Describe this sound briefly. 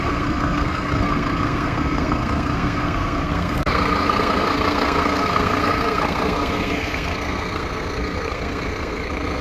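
Scania P-series fire truck's diesel engine idling steadily, with a steady low hum and a higher whine held over it.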